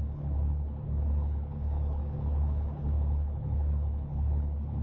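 Low, steady rumble of the sportfishing boat's engine, throbbing evenly about one and a half times a second, with a faint steady hum over it.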